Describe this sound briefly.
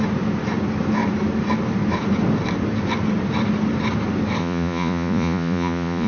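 A hand chisel paring curled shavings from wood.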